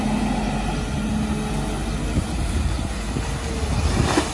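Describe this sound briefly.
Kobelco SK200 hydraulic excavator's diesel engine running under working load while the arm and bucket dig in wet mud, with a pitched hydraulic whine that comes and goes as the arm moves.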